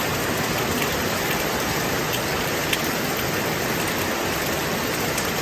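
Heavy typhoon downpour: a steady rain hiss with scattered drop ticks, one sharper tick about two and a half seconds in.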